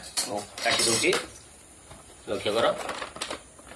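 Clinking and clattering, like dishes or metal utensils knocking together, in two bursts: about a second in and again near three seconds.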